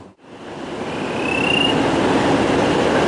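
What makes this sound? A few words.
frog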